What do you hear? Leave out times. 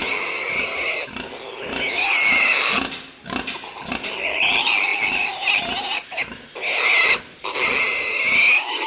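Pigs squealing over and over.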